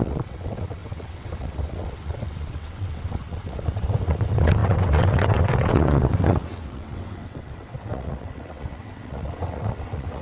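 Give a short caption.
Motorcycle running along the road with wind buffeting the microphone, the rush rising and falling in surges.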